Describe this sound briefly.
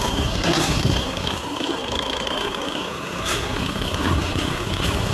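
Kubota M6040SU tractor's four-cylinder diesel engine running steadily under load as its front blade pushes soil along a bank, with scattered knocks from clods and stones.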